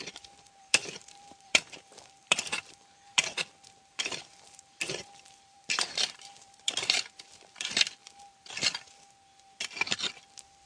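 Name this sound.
pick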